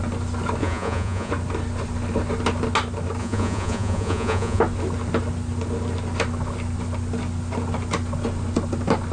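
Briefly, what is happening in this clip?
Plastic action-figure packaging handled by hand: scattered clicks and crackles of a clear plastic blister tray, over a steady low hum.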